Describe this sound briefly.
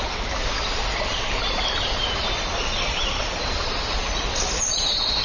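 Nature ambience: birds chirping in short, scattered high calls over a steady background hiss.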